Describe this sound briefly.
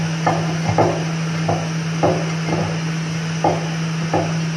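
Hands rubbing and fluffing shredded kataifi dough on a plate to work ghee into the strands.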